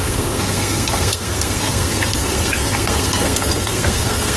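Vegetarian burger patties frying in hot oil: a steady sizzle with scattered small pops and crackles.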